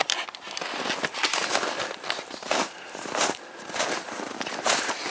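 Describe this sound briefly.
Footsteps crunching through snow at a walking pace, mixed with the scrape and snap of thin brush and twigs against clothing.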